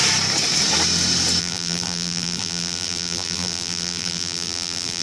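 Rock-crawling buggy's engine running steadily at low revs while the rig works its way up a rock ledge.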